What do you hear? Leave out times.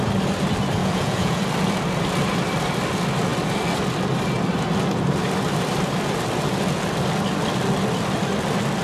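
Steady noise inside a moving car driving in heavy rain: a low drone from the road and engine, with tyres hissing on the wet road and rain on the windshield.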